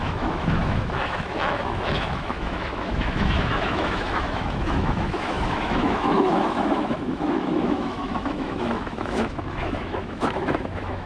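Gusty wind blowing across the microphone as a dense, rumbling rush that rises and falls. A few sharp clicks come through it in the last few seconds.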